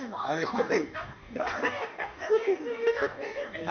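People laughing and chuckling, mixed with talk.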